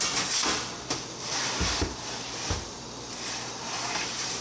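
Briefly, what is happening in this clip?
Kitchen work clatter: scattered knocks and clinks and short hissing bursts over a steady low hum.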